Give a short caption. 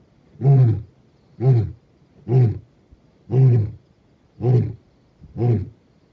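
Male lion roaring: a full roaring bout of about five long, loud roars.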